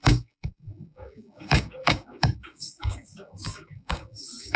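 Scattered light clicks and taps at irregular spacing, from navigating a document on a tablet or computer, with a brief soft hiss about four and a half seconds in.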